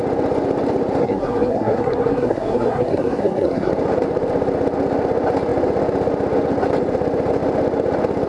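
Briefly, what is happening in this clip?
Rail speeder's small engine running steadily as the motorcar travels along the track at cruising speed.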